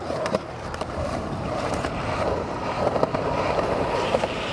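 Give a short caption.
Skateboard wheels rolling on smooth concrete, with several sharp clacks of the board hitting the ground.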